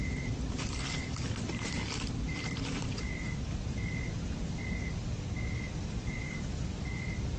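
Crackling rustles of dry leaves and debris, heard close up, as a striped skunk moves about the camera from about half a second in to about three seconds in. Under it runs a steady low hiss and a short high chirp that repeats a little more than once a second.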